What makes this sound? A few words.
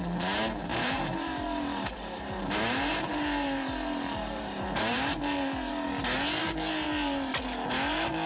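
car exhaust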